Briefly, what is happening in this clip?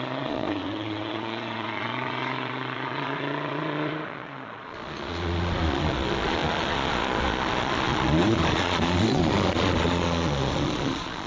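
Audi RS3 2.5-litre turbocharged five-cylinder engines pulling away and accelerating, several cars one after another, the engine note rising and falling with revs and gear changes.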